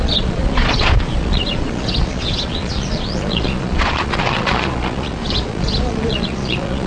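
Small birds chirping in short, repeated calls, with a few brief crackling noises from cats eating out of a plastic food tray: about a second in, around four seconds in and near the end.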